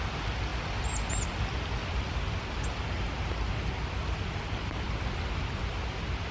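Steady rain falling through spruce forest, an even hiss, with two short high bird chirps about half a second in.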